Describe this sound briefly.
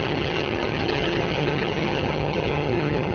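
Large Kobelco SK500LC crawler excavators running, their steel tracks clanking and squealing over a steady engine hum.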